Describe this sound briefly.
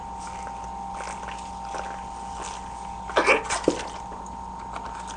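A steady electrical hum with a few faint clicks and rustles.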